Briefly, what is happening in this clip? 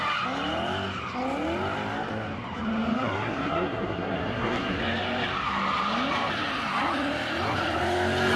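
Drift cars' engines revving hard and falling back again and again.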